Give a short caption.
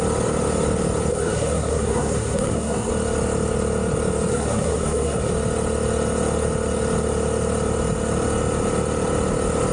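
Small single-cylinder engine of a 2024 Honda Navi mini-bike running steadily at cruising speed, heard from on board while riding, over an even rush of road and wind noise.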